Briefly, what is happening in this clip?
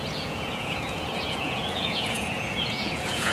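Many birds calling at once, a dense chatter of short chirps that runs on without a break, over a faint steady hum.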